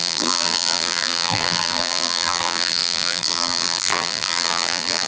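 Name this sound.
frying pan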